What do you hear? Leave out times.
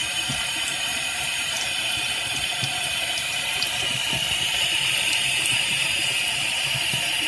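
Bathroom faucet running a thin steady stream of water into cupped hands and the sink basin.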